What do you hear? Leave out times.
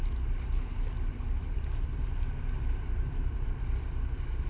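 Steady engine drone with a faint whine from a harbour tug pushing against the side of a large container ship, under a constant low rumble of wind buffeting the microphone.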